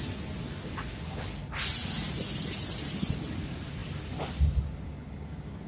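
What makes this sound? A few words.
spray gun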